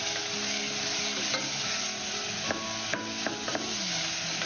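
Diced onion sizzling in hot vegetable oil in a stainless steel saucepan, stirred with a wooden spatula. A steady, gentle frying hiss.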